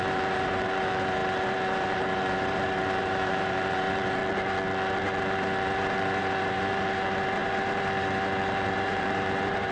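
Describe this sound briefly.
Yamaha MT-03's water-cooled four-stroke single-cylinder engine idling steadily.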